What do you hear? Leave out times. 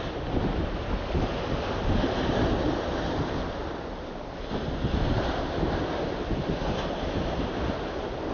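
Wind gusting on the microphone over a steady wash of sea waves.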